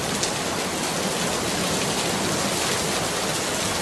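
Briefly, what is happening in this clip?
Steady rain: an even hiss with scattered faint drop ticks.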